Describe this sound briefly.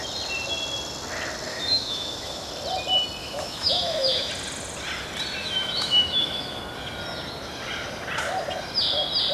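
Woodland ambience: several birds chirp and whistle over a soft outdoor hiss.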